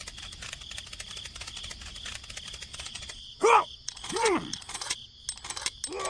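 Crickets chirping in a steady, rapid high trill. Two short voice-like squeaks falling in pitch come about three and a half and four and a half seconds in, and a longer wavering vocal sound follows near the end.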